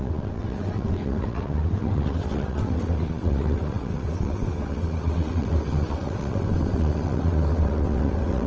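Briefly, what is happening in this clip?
A St. Charles line streetcar, a 1920s Perley Thompson car, running along its track, heard from aboard: a steady low rumble of wheels on rail with scattered clicks and rattles.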